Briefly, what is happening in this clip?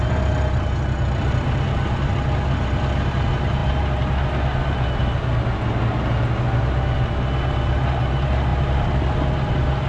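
Tractor engine running steadily, heard from inside the closed cab.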